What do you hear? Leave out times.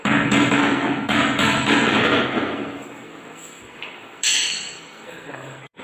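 Hammer driving nails into the edges of plywood panels to join a wardrobe box. It comes in runs of quick, sharp blows with short pauses between them.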